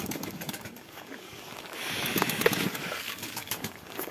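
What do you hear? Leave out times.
Domestic pigeons cooing.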